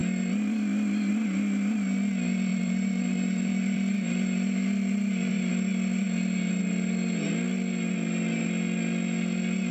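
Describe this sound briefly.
Brushless motors and propellers of a 250-size FPV racing quadcopter, heard from its onboard GoPro.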